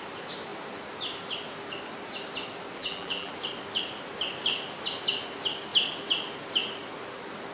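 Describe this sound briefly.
Young chicks peeping.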